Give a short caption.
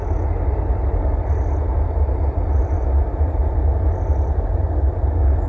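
Distant rail yard at work: a steady low rumble of diesel locomotive engines.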